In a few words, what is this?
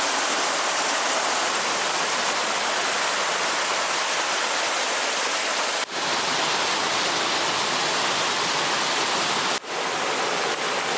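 water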